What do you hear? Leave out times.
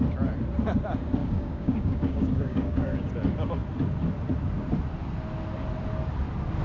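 SBF VISA spinning coaster car rolling out of the station and climbing toward its drop: a steady low rumble of the wheels on the steel track, with scattered clicks and rattles.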